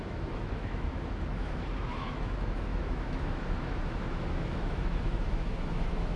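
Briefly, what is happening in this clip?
City street ambience: a steady wash of traffic and passing cars, with passersby talking.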